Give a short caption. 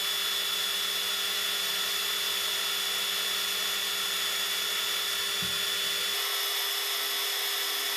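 Warco WM180 mini lathe running with its chuck spinning.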